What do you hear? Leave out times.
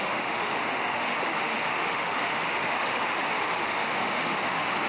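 Waves breaking on a sandy beach: a steady wash of surf mixed with wind, its character shifting abruptly a couple of times.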